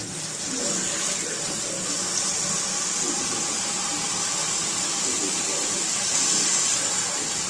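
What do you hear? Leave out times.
Kitchen tap running steadily onto water spinach leaves in a pot of water as they are rinsed.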